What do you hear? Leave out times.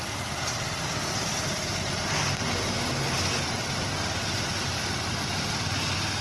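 Vehicle engine running steadily as it drives slowly along a street, heard from on board.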